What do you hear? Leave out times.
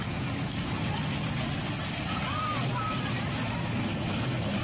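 A drag-racing car's engine pulls hard off the line.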